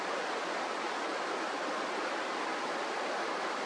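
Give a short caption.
Mountain river flowing: a steady, unbroken rush of running water.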